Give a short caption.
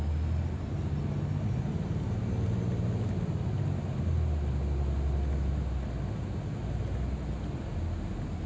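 City bus heard from inside the cabin while driving: a steady low engine and road rumble that swells several times.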